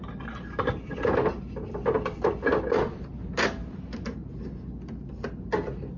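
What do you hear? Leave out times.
Irregular clicks and knocks of a BSR record changer being handled, as its platter is set back onto the spindle.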